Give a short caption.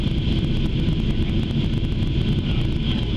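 Cabin noise inside a Boeing 737-800 taxiing after landing: a steady low rumble from the CFM56-7B engines at taxi power, with a steady high hiss over it.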